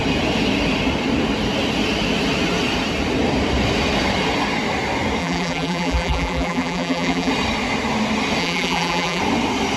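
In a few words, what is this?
electric train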